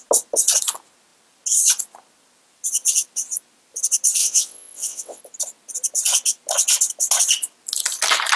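Pen writing on paper: a faint run of short, scratchy strokes in irregular bursts. Near the end comes a louder paper rustle as the sheet is lifted.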